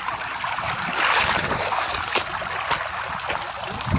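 Muddy floodwater rushing across a paddy field after heavy rain: a steady, splashing rush of flowing water. A few low thumps near the end.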